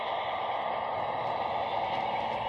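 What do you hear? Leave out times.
Sound decoder in an OO-gauge Heljan Kestrel model diesel playing a recorded diesel engine running, through the model's small speaker; the recording comes from a French locomotive with an engine of the same series.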